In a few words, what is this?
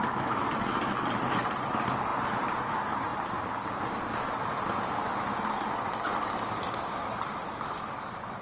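road traffic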